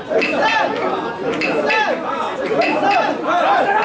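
Many mikoshi bearers chanting and shouting together as they carry the shrine, a dense mass of overlapping voices rising and falling in rhythmic surges.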